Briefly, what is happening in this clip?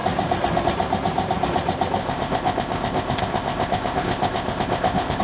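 Vintage tractor engine running steadily at a constant speed with an even, rhythmic firing beat.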